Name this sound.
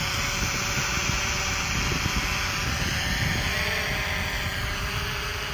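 drone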